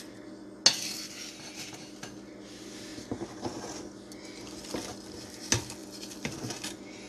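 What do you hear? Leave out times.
Wooden spoon scooping crumbly butter brickle from a glass bowl and scattering it over a pie filling: a rustle of crumbs.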